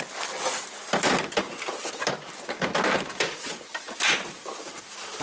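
Irregular knocks and clicks of dust-extraction equipment being handled and moved, several sharp strokes at uneven spacing, the loudest about halfway through.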